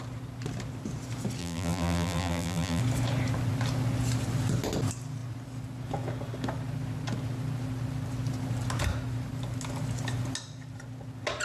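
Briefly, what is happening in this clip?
Scattered clicks and clinks of a screwdriver and small metal and plastic parts on a dishwasher drain pump and motor assembly, as the drain solenoid is taken off one pump and fitted to the other. A steady low hum runs underneath.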